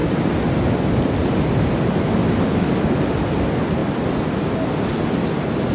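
Steady ocean surf washing against a rock shelf, with wind buffeting the microphone.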